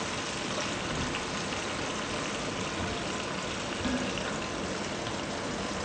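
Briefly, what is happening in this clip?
Steady, even sizzling hiss from food in a hot enamelled cast-iron Dutch oven.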